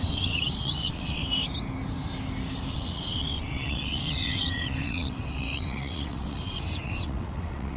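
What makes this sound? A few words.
songbird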